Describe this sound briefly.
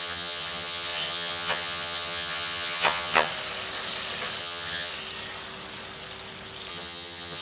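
Greens and canned fish stir-frying in a wok: a steady sizzle over a steady hum.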